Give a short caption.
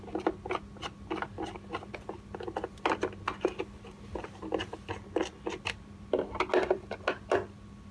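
Screwdriver working the screws of a hoverboard's plastic shell: a rapid, irregular run of small clicks and scrapes.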